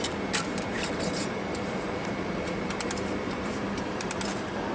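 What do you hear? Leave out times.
Pulsed laser welder spot-tacking a stainless steel channel-letter strip to its face plate: irregular sharp ticks from the laser pulses over a steady hum.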